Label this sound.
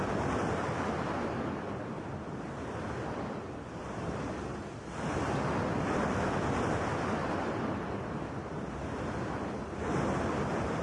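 volcano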